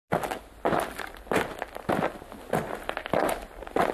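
Footsteps of a person walking at a steady, brisk pace on a concrete sidewalk in sneakers, about seven evenly spaced steps starting a third of a second in.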